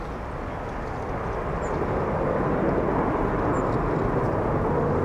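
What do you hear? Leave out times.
Twin jet engines of an Airbus A330 airliner at take-off thrust as it climbs out.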